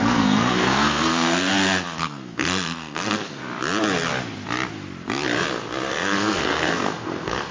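Dirt bike engines revving up and down, their pitch rising and falling about once a second as the riders work the throttle. In places more than one bike is heard at once.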